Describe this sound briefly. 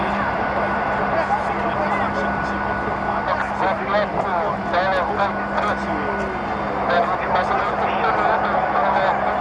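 Beechcraft King Air C90 landing, its twin turboprop engines droning, with a low tone falling in pitch as it comes past. After a sudden break, steady engine and propeller noise as it rolls along the runway, with voices over it throughout.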